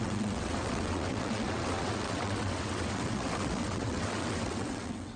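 Steady rush of sea water and wind from a boat under way, with wind on the microphone and a low rumble underneath. It fades out shortly before the end.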